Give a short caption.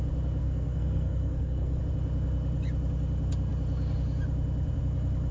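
Beechcraft Bonanza's six-cylinder piston engine and propeller running steadily at low taxi power, heard from inside the cockpit as the plane taxis.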